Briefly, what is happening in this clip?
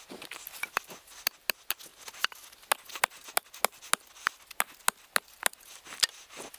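Wooden boards being chopped and split into stakes on a chopping stump.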